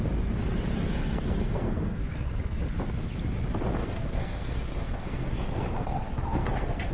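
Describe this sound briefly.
Kawasaki Ninja 650's parallel-twin engine running under way in traffic, heavily overlaid by a steady loud rush of wind on the microphone.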